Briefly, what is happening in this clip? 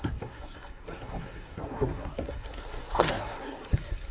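Water lapping and slapping against the side of a drifting boat's hull.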